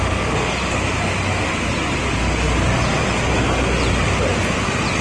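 Steady outdoor background rumble, typical of distant road traffic, with a few faint brief high chirps.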